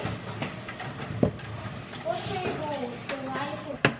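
Kitchen handling noise with scattered knocks, the sharpest about one and a half seconds in. A voice speaks quietly in the second half.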